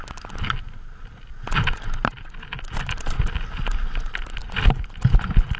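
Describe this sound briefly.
Mountain bike riding downhill.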